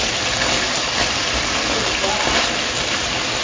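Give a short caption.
Bacon strips sizzling in a frying pan: a steady hiss with fine crackling pops throughout.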